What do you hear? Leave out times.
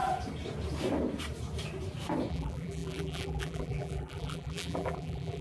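Small knife peeling ripe Indian mangoes over a bowl: soft scraping and light clicks of the blade against fruit and bowl.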